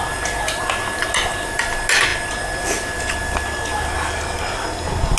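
Metal spoon and fork clicking and scraping against a plate during eating, with scattered light clicks and one louder click about two seconds in. A low steady hum runs underneath.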